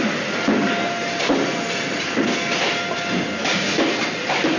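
Hammer blows on oak barrels and their metal hoops: about nine sharp, irregular strikes, roughly one every half second to a second, over a steady hiss of workshop noise.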